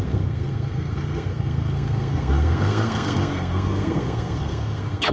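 Motorcycle engine running while riding. A sharp click near the end, after which the sound drops much quieter.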